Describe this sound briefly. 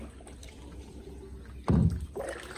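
A bird gives a long, thin, high whistle that rises slightly.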